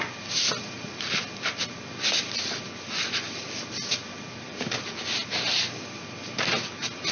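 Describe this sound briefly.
Paper sheets rustling and scraping under a kitten's paws, in short, irregular, faint scratches.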